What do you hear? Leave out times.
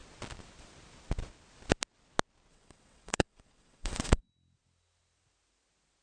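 A handful of sharp clicks and knocks over a faint hiss.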